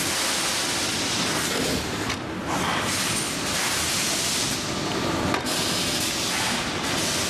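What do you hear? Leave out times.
Tire inner-tube splicing machine running on a factory floor: a steady machine hum with hissing air from the pneumatic clamps.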